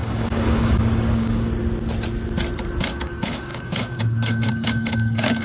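Typewriter keys clacking at about four strokes a second, starting about two seconds in, over a low steady hum.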